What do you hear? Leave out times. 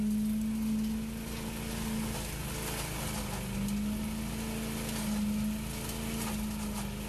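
Scag Giant-Vac truck loader running, its engine and impeller fan drawing leaves and grass clippings up the intake hose with a rushing, crackling rattle of debris. The engine pitch dips briefly several times as the hose takes in clumps of the pile.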